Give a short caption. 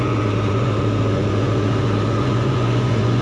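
JCB 3DX backhoe loader's four-cylinder diesel engine running at a steady speed while the machine pushes and levels soil with its front loader bucket.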